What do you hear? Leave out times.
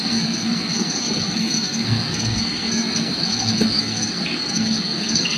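Insects calling steadily.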